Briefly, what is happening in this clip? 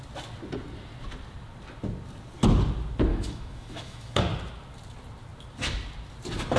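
Climbing shoes and hands hitting large plastic holds on a steep bouldering wall.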